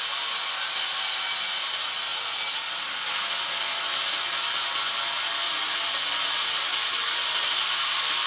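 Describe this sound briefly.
Band saw sawmill slicing a pine cant on its log carriage: the running blade makes a steady high hiss as it cuts through the wood.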